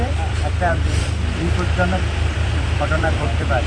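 A man talking in Bengali over a steady low hum.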